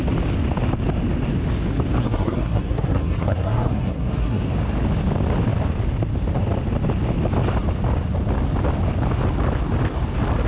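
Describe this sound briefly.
Heavy wind rushing and buffeting over the microphone of a camera on a motorcycle moving at road speed, with road and engine noise underneath.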